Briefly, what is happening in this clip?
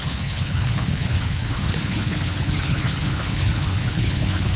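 Steady outdoor background noise: a low rumble under a light hiss, with a few faint clicks.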